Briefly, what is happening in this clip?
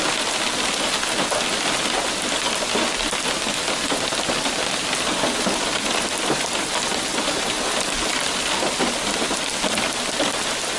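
Steady, quiet rain falling, a dense patter of fine drop ticks with no pauses or changes.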